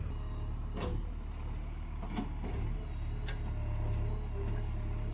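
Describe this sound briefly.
JCB 3DX backhoe loader's diesel engine running steadily with a low rumble and a wavering whine over it, broken by four sharp knocks.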